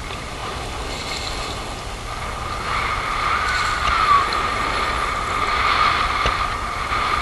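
Electric trolling motor whining steadily, getting louder about two and a half seconds in, over low water noise around the boat.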